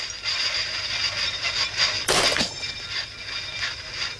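A single .22 LR rifle shot from a Kidd Supergrade Ruger 10/22 semi-auto about halfway through, followed a fraction of a second later by a fainter second crack.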